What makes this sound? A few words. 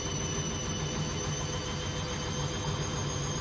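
washing machine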